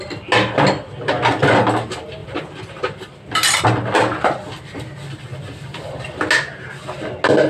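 Dishes and cutlery being washed by hand in a sink: irregular clinks and clatters of plates and utensils knocking together, a few seconds apart.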